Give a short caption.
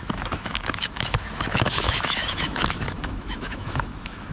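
Crows calling, with a clattering rustle running underneath.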